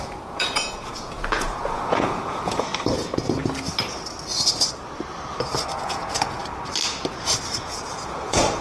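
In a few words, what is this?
wood shaving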